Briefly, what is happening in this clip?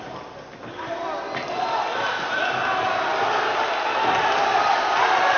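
A kickboxing bout in a large hall.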